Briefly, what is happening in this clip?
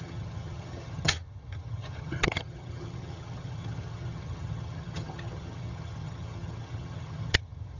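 Small clicks and taps of fingers and tools on the plastic and metal parts of a disassembled compact camera, over a steady low hum.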